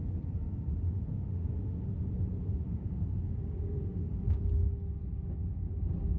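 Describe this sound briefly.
Airliner cabin noise during descent and landing.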